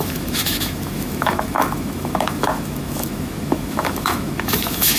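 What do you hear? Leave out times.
Wooden chopsticks tapping and scraping against a plastic tray while stirring instant yakisoba noodles: scattered light clicks with a few short soft rustles.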